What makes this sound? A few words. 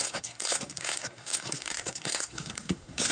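slime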